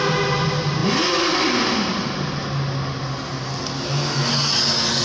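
Motorcycles riding past close by in a convoy, heard from inside a car. About a second in, one engine revs up and back down, and near the end another bike, a dirt bike, goes by. A steady engine hum runs underneath.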